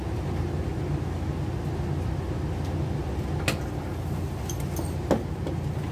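A steady low hum throughout, with two short clicks about three and five seconds in, the second louder, from the steel wing dividers and the leather being handled on the wooden bench.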